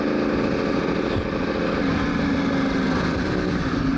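Yamaha sport bike's inline-four engine running steadily while riding at low speed in traffic, with wind rushing over the helmet microphone. The engine note shifts slightly about one and a half seconds in.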